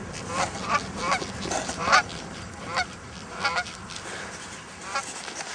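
A small flock of Canada geese honking overhead, a quick run of short calls for about four seconds, then fewer and fainter.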